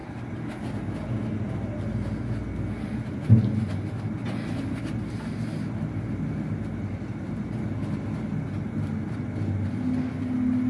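Viking service elevator car running downward: a steady low rumble and hum of the moving car and its machinery, with one sharp thump about three seconds in and a steady low hum tone coming in near the end.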